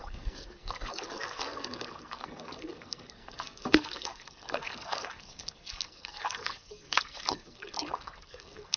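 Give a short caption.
Kayak paddle strokes: the double-bladed paddle dipping and pulling through the water stroke after stroke, with splashing and water trickling off the blades.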